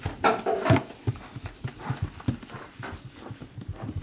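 Hands pressing and patting rounds of bread dough flat on a wooden table, a run of soft knocks about two or three a second. A brief animal call sounds from about half a second to a second in.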